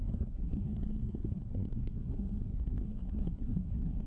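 Steady low rumble of a Boeing 737-200's Pratt & Whitney JT8D turbofans and rushing air, heard inside the passenger cabin as the jet rolls along the runway after landing.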